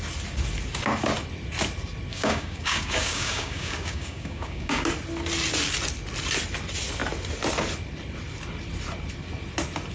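Scattered light knocks and taps of storage containers and a cardboard box being handled and set onto the shelves of a slim slide-out storage cart, with a short brushing sound about five and a half seconds in as the box slides into place.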